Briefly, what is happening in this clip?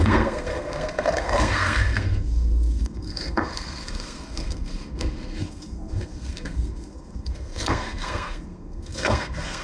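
Chef's knife slicing a red pepper into strips on a wooden cutting board: crisp cutting and rustling, with a few sharp knocks of the blade hitting the board.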